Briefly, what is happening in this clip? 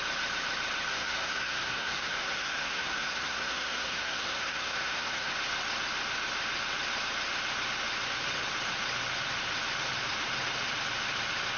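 Toyota Fortuner engine idling steadily, with one brief thump late on.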